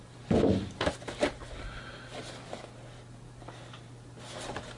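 A few short knocks and rustles from a Funko Pop box being handled and turned over, the loudest about half a second in, then quiet room tone with a steady low hum.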